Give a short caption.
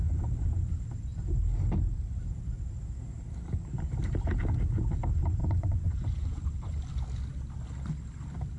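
Fishing kayak afloat, with water lapping and splashing against its plastic hull and irregular knocks on the hull over a steady low rumble.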